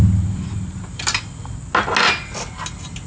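Steel wrenches clinking against each other and against the rocker-arm adjusting nut and lock nut while the valve lash is being set on a small single-cylinder overhead-valve engine. There is a dull thud at the start, then scattered sharp metal clicks, the loudest about two seconds in.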